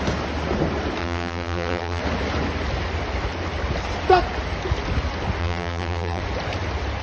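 Shallow river running over a stony bed: a steady wash of moving water, with wind rumbling on the microphone. About halfway through there is one brief pitched sound.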